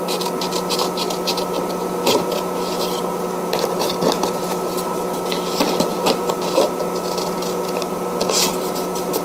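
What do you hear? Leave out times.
Scissors cutting a triangle out of a paper plate: faint, irregular snips and clicks with short pauses between cuts. A faint steady hum runs underneath.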